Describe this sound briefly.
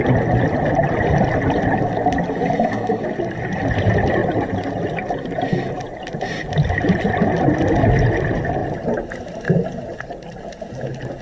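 Underwater water noise, rushing and gurgling, with a scuba diver's exhaled regulator bubbles.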